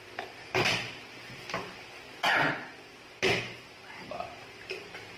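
Plastic water bottle being flipped and landing on a table with sharp knocks, again and again, with three loud landings in the first few seconds and a lighter one near the end.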